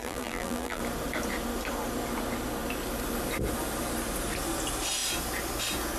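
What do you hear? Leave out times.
Ghee sizzling and crackling steadily under a flatbread cooking on a hot iron tawa, with scattered small pops.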